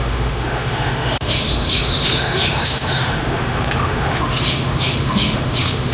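A bird calling in two quick runs of short, high, falling notes, the first about one and a half seconds in and the second a little after the middle, over a low steady background hum.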